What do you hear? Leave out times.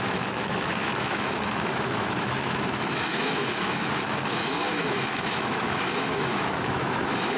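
Vintage front-engine dragster engines cackling at standstill, loud and steady, with the pitch rising and falling now and then.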